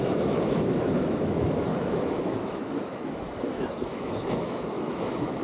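Sea surf surging and washing among concrete breakwater tetrapods, with wind on the microphone: a steady rushing noise that eases off slowly over the last few seconds.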